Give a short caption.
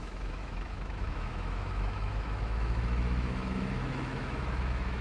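Diesel truck engine sound from an RC model truck running steadily.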